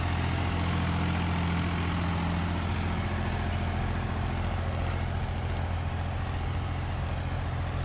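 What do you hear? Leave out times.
Preet 955 tractor's diesel engine running steadily under load as it pulls a disc harrow through ploughed soil, a constant low hum.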